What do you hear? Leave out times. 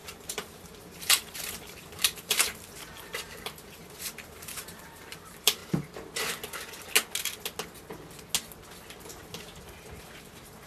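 Food-preparation handling sounds: irregular knocks, taps and clinks as produce, a knife and dishes are handled on a wooden table.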